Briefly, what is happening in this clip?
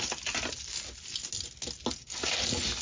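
Loose costume jewelry being handled: metal chains, earrings and beads clinking and jangling against each other.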